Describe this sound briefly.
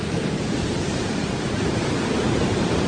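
Ocean surf breaking on a sandy beach.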